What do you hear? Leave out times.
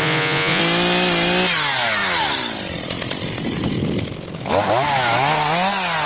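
Stihl MS 181 two-stroke chainsaw cutting birch logs, held at full throttle in the cuts and dropping back briefly between them.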